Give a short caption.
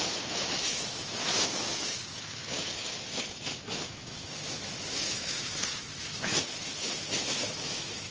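Grass stalks and dry leaf litter rustling and crackling as they are pulled up and gathered by hand, in uneven swells.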